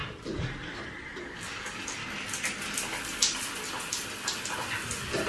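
Shower running after being turned on: water spray hissing and pattering in a tiled glass shower stall, building up about one and a half seconds in.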